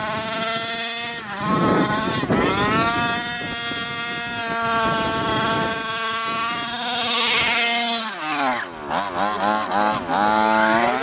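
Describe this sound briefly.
Small two-stroke petrol engine of a radio-controlled baja buggy revving up and down again and again as it is driven hard, its pitch climbing on the throttle and dropping when it eases off.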